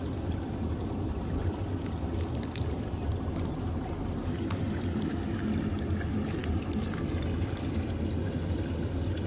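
Hands washing small crabs in a steel pot of water: light sloshing and scattered clicks of shells against the pot, mostly in the middle, over a steady low rumble of wind on the microphone.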